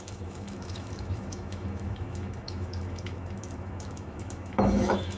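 Butter and oil heating in a kadai with a faint scattered crackle, over a steady low hum. A brief louder thump comes about four and a half seconds in.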